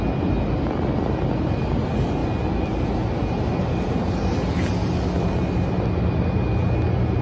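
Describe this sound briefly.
Steady low mechanical drone that holds an even level, with a faint high whine above it.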